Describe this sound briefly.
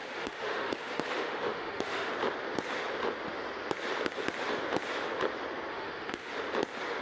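Aerial fireworks display.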